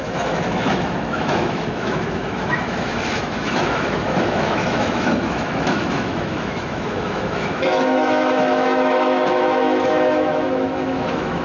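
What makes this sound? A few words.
freight train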